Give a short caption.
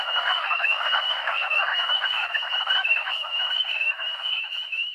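A chorus of many frogs calling at once, with a steady high trill above the lower calls.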